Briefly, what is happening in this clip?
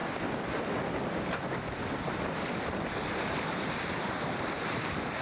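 Wind buffeting the microphone over water rushing past the hull of a small sailing sportsboat going fast through choppy water: a loud, steady rush of noise.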